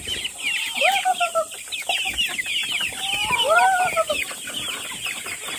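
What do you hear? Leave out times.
Chickens calling.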